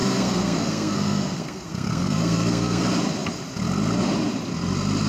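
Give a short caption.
JCB 3DX Super backhoe loader's diesel engine running steadily.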